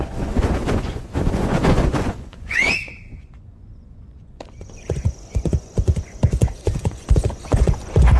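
Horse hooves galloping in a film soundtrack, with a short high call about two and a half seconds in. A brief near-silent pause follows, then the hoofbeats come back and grow louder near the end.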